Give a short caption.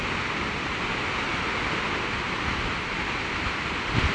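Tall waterfall plunging down a rock face: a steady rush of falling water.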